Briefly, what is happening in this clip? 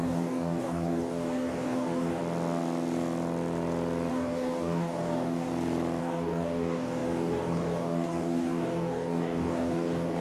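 Light propeller plane's engine running at takeoff power, heard from inside the cockpit during the takeoff roll: a loud, steady drone of even tones.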